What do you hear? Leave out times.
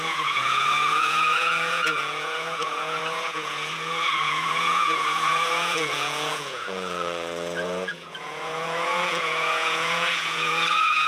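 A vehicle engine held at high revs while its tyres squeal, as in a burnout.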